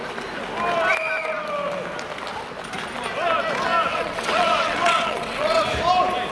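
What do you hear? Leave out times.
Ice hockey play: a steady scraping hiss of skates on ice.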